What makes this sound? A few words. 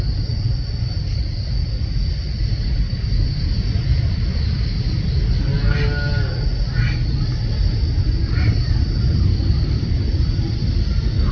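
insects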